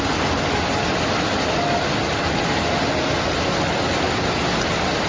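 Mountain stream rushing over boulders and small rapids: a loud, steady rush of white water.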